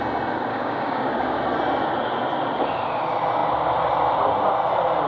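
JR 313 series electric local train running into the station platform: a steady rush of wheel and motor noise, with wind rumbling on the microphone.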